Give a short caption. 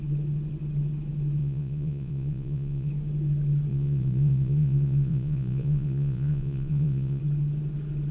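A small boat's motor running at a steady, low cruising speed, a constant low drone.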